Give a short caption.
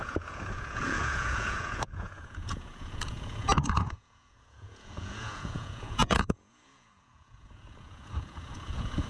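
KTM 350 EXC-F single-cylinder four-stroke trail bike engine running and revving in surges as it climbs a rocky, muddy lane.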